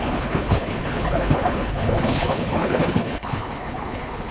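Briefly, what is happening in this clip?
Passenger express train running along the line: a steady rumble of wheels on the rails with some clatter.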